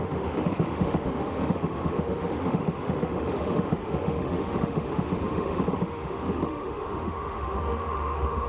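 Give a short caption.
WDM-3A diesel locomotive passing at speed: its engine rumbles.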